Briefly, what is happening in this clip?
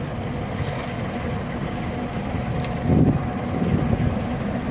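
MaK 450 C diesel shunting locomotive approaching with its train, its engine running with a steady drone that grows louder as it draws near.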